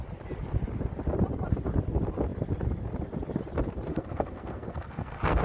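Wind buffeting a phone's microphone from a moving car, over a rumble of road and tyre noise, with a louder gust near the end.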